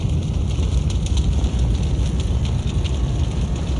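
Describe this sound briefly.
A loud, steady low rumble with faint crackling over it.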